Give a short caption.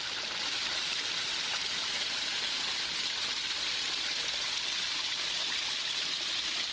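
Backyard pond waterfall splashing into the pond.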